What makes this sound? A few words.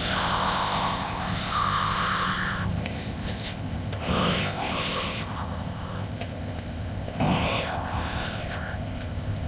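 pencil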